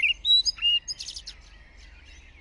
Brno, Lužánky - park ambience
04:30 Brno, Lužánky
(remote microphone: AOM5024/ IQAudio/ RasPi2)